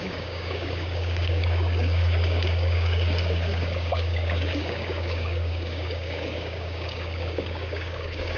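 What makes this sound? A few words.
wind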